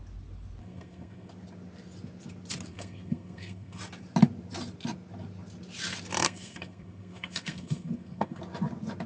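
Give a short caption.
Hands handling and fitting together the plastic tube sections of a NAOJ telescope kit: irregular rubbing, scraping and light clicks of plastic parts.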